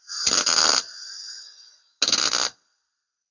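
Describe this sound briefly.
MIG welder on CO2 shielding gas tack-welding a sheet-steel repair patch.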